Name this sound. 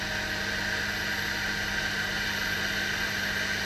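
harvester engine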